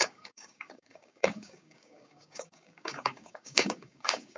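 A sheet of paper rustling and crinkling as it is folded and creased by hand, in short irregular crackles.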